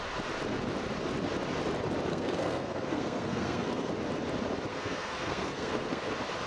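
Steady, loud rushing noise of wind on an outdoor microphone at the rocket launch pad, with the rocket not yet ignited.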